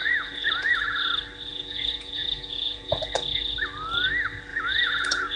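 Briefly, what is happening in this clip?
Night chorus of frogs and insects at a waterhole: a steady pulsing high-pitched chorus.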